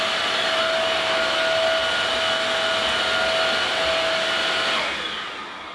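Nilfisk Combi floor washer running: a steady high whine from its motor over a rushing hiss. About five seconds in it is switched off, and the whine falls in pitch and fades as the motor winds down.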